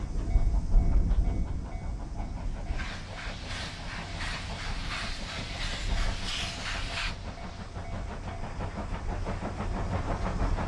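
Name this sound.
steam train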